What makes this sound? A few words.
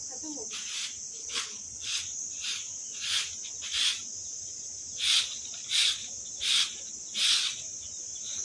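broom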